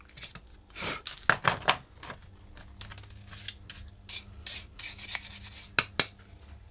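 Small cutters nibbling and scraping away the package of a soldered component on a xenon headlamp ballast's circuit board: irregular scraping and rubbing, broken by several sharp crunching clicks.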